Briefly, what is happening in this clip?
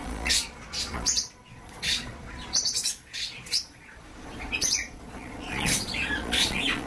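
Small cage birds chirping and twittering, with short sharp ticks scattered throughout.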